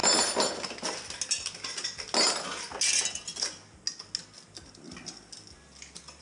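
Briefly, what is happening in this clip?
Light metal clinking and scraping in irregular bursts: small metal parts and hand tools being handled.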